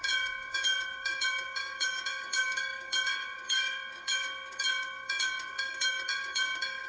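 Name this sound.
crossing bell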